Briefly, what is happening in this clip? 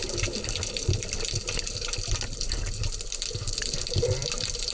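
Underwater sound picked up by a camera in its housing: a steady rush and slosh of moving water.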